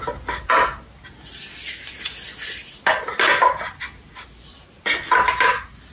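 Cedar wood pieces of a dice tower being handled and fitted together: several sharp clicks and clacks as pieces snap together magnetically, with a soft rubbing of wood on wood between them.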